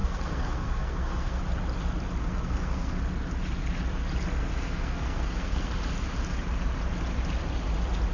Muggia Triest, Italy - ship passing, engine drone
drone of a departing ship near Muggia.
(SD702, AT BP4025)
Muggia, Trieste, Italy